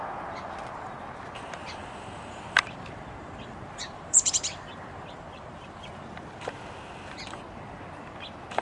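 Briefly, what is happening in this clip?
Chestnut-backed chickadee calling.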